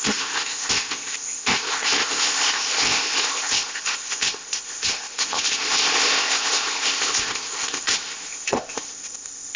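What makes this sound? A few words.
chopping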